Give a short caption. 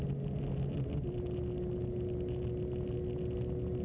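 Porsche 997 GT3's naturally aspirated flat-six engine at high revs in top gear, heard from inside the cabin with road and wind noise.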